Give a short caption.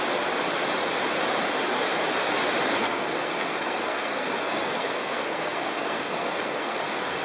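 Steady hiss of background noise with a faint high steady tone.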